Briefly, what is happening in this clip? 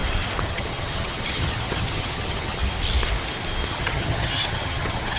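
Steady high-pitched insect chorus filling the summer air, over a low rumble and a couple of faint chirps.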